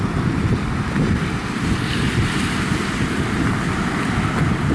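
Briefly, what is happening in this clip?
Wind buffeting the microphone in a flickering low rumble over a steady wash of sea surf.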